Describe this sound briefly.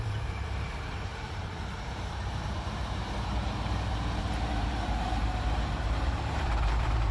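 Loaded dump trucks' diesel engines rumbling as they drive past on a dirt road.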